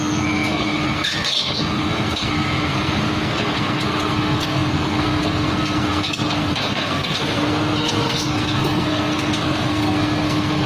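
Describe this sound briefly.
Komatsu PC200 crawler excavator's diesel engine running steadily as it crawls up the ramps onto a low-loader trailer, its steel tracks clanking.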